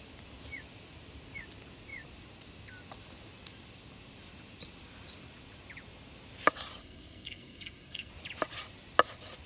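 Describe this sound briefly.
Broad-bladed knife slicing carrots and tomatoes on a wooden cutting board: irregular sharp knocks of the blade meeting the board, sometimes a few in quick succession. Faint short bird chirps are heard between the cuts.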